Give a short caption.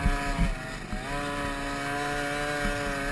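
Small dirt bike engine revving up and down over and over as the rider works the throttle around the track, with a few sharp knocks.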